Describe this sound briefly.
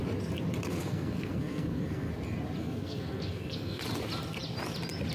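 Hands scooping loose potting soil out of a cut-down plastic water-jar pot, with soft scraping and occasional small knocks against the plastic, over a steady low outdoor background noise.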